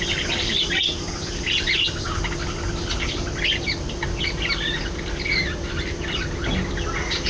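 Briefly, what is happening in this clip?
A flock of budgerigars chattering and chirping: many quick, overlapping calls without pause, a few sharper ones standing out over a steady low hum.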